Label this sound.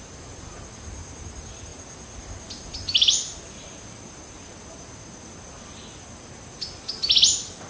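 bird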